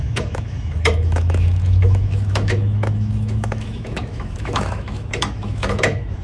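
Irregular sharp clicks from a hand ratchet turning a T27 Torx bit, loosening the screws that hold a motorcycle's trim cover.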